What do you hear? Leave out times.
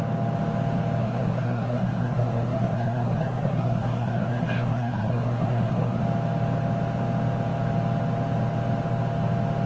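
Steady electrical and fan hum of a running Tektronix 4054A computer.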